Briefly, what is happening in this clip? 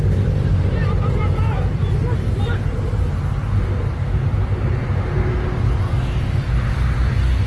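A motor vehicle's engine running steadily nearby.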